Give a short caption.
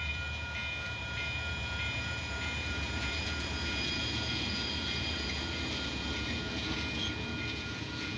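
Level-crossing alarm bell ringing in quick, even, repeated strokes.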